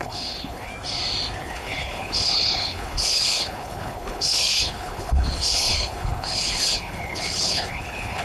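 Nestling common starlings begging to be fed: a run of harsh, raspy hissing calls, about one a second, each about half a second long. A brief low thump sounds about halfway through.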